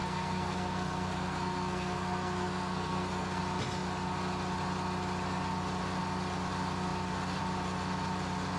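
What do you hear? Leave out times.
1953 Detroit Diesel 3-71 power unit, a three-cylinder two-stroke diesel, running at a steady speed.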